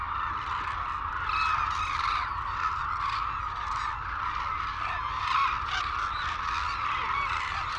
Sho, Izumi, Kagoshima Prefecture, Japan - Crane soundscape ...
Arasaki Crane Centre ... Izumi ... calls and flight calls from white naped cranes and hooded cranes ... cold windy sunny ... background noise ... Telinga ProDAT 5 to Sony Minidisk ... wheezing whistles from young birds ...